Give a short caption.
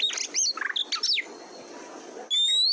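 Oriental magpie-robin singing loudly.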